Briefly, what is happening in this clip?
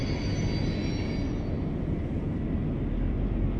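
Steady low rumble of wind on the microphone.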